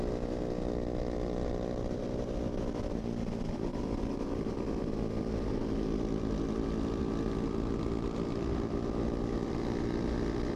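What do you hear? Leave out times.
Motorcycle engine running at a steady cruising speed while riding, with wind rush.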